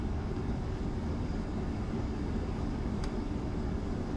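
Steady flight-deck noise of an Airbus A340-300 on final approach: an even low rumble of airflow and engines, with a single brief click about three seconds in.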